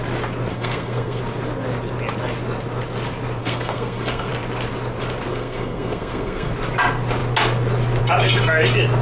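A steady low electrical hum that gets louder about six and a half seconds in. Two sharp knocks come shortly after, and a few words are spoken near the end.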